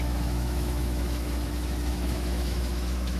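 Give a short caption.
Bobcat S130 skid-steer loader's diesel engine running steadily under work, its tone shifting a couple of times.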